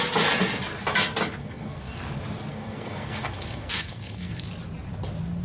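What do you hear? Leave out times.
Dishes clinking and clattering in short bursts.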